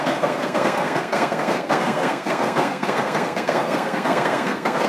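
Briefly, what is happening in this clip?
Three-stamp mill battery running, its stamps dropping one after another to crush ore in a steady, rapid, continuous clatter of metal impacts.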